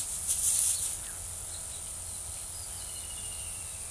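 Pesticide spray from a high-speed spray pump hissing unevenly through the wand nozzle as it hits the mango foliage, stopping just under a second in. After that there is a steady quiet background with a few faint high chirps.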